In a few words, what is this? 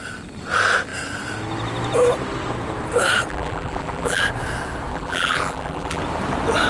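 human gasping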